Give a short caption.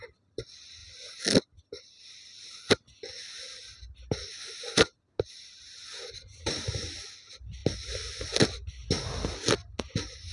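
Kinetic sand being sliced with a wavy metal crinkle cutter, heard close up through a microphone clipped to the tool.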